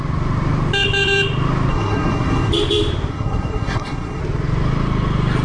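KTM Duke 200's single-cylinder engine running steadily as the motorcycle rides through traffic. A vehicle horn honks once about a second in for half a second, then two short toots follow near three seconds.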